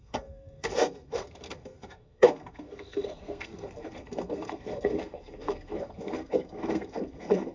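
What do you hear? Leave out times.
Thick sewage sludge squelching and sloshing as a short wooden-handled spade scrapes and scoops it out of a root-choked manhole, with irregular sharp knocks and scrapes of the blade.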